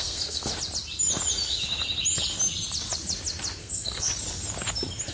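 High-pitched chirping and rapid trilling from forest wildlife in the trees, over soft footsteps at a steady walking pace on a rocky dirt trail.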